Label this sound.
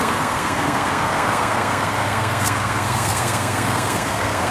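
ambulance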